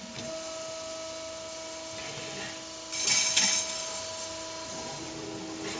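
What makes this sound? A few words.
tube bending machine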